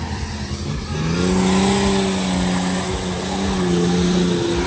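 An off-road vehicle's engine revs up about half a second in and is held at high revs, pulling hard on a wet, muddy forest track.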